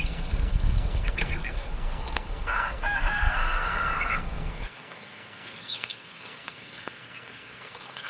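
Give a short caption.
Small birds chirping and trilling.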